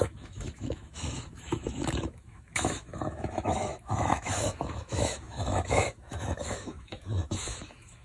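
English bulldog moving about and nosing into a bed of fleece blankets. Irregular bursts of its noisy breathing and grunts mix with the rustle of the blankets, busiest in the middle.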